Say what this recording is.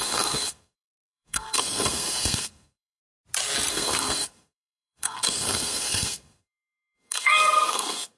Sound effects > Objects / House appliances
Camera - Cheap Digicam (Lens, AF and Shutter)
A cheap Canon digicam turning on and off, autofocusing, zooming in and out and taking a photo. Recorded with a Zoom H2n, using only the mid microphone (single cardioid condenser)